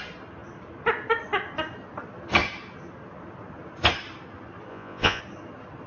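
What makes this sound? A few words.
parakeet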